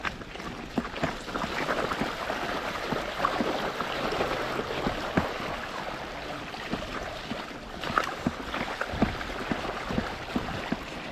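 Mountain bike being ridden over rough, rocky ground: many irregular knocks and rattles over a steady rushing noise.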